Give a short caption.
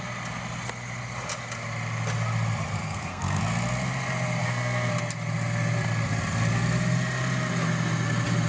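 Ford 8N tractor's four-cylinder flathead engine running steadily under load while pulling a disc harrow through dirt.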